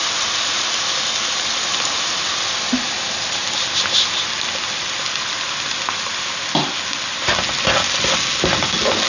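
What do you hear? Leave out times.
Diced onions sizzling steadily in hot oil in a nonstick pan, with a few single sharp knocks.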